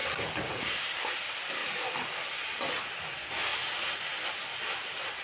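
Spinach, potato and pea sabzi sizzling in a kadhai just after water is added, while a metal spatula stirs and scrapes it, with a few sharp clicks of the spatula against the pan.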